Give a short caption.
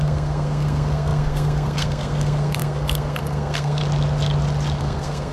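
Scattered light clicks and scratches, typical of squirrels scrabbling and handling seed close to the camera, over a steady low hum.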